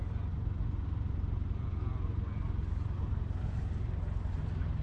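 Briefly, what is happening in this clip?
A 1964 Fordson Dexta's 2.4-litre three-cylinder diesel engine running at a steady idle, a low, even drone.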